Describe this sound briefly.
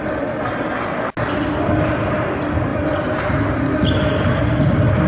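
Basketball game in a gym: a steady crowd hubbub with short, high sneaker squeaks and a ball bouncing on the court.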